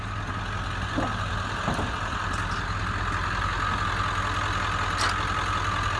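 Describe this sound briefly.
Truck engine idling steadily, with a few brief knocks over it.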